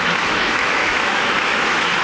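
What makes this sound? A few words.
audience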